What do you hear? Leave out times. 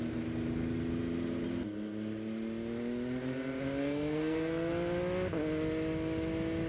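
MV Agusta Dragster 800 RR's three-cylinder engine through a Fresco Trio Corse exhaust with dB-killer, heard from the rider's seat. It pulls hard with the pitch climbing, steps down sharply at each of two quick upshifts, winds down and drops in level as the throttle closes.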